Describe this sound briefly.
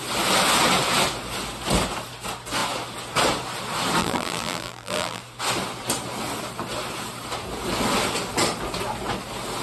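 Insulated fabric of a Cabela's 6x12 thermal hub ice shelter rustling and swishing as it is pulled open and unfolded, in uneven swells. Now and then there is a sharp knock or click.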